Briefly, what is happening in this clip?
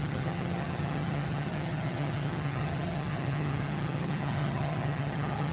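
A steady low hum under background noise.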